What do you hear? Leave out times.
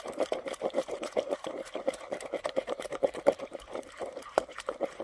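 Hands squeezing and mixing a wet, red food mixture in a bowl.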